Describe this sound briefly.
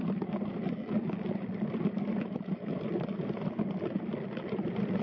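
Muffled, steady underwater rumble picked up through a submerged camera's waterproof housing, with many small clicks and scrapes scattered through it.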